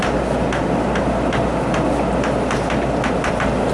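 Chalk writing on a chalkboard: irregular sharp clicks and taps of the chalk against the board, about three or four a second.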